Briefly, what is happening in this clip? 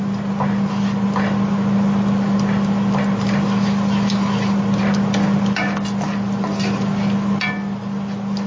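Wooden spatula stirring and scraping through cheese sauce in a cast iron skillet, with scattered knocks of the spatula against the pan, while the cheese melts into the sauce. A steady low hum runs underneath.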